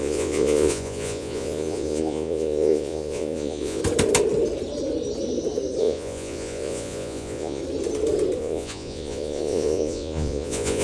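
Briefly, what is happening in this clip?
Albanian domestic pigeons cooing over and over, low and unbroken, one coo running into the next. A few short sharp clicks sound now and then.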